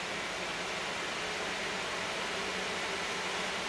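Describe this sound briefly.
Electric cooling fan on a car radiator running, a steady rushing hiss of air being blown through the radiator core that grows slowly louder.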